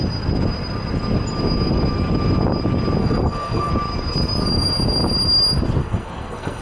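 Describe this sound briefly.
Double-decker sightseeing bus pulling up to a stop.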